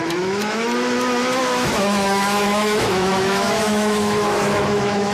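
Supercar-class rallycross car's turbocharged four-cylinder engine accelerating hard out of a corner. Its pitch climbs, then drops sharply twice at quick upshifts about two and three seconds in, and then holds steady.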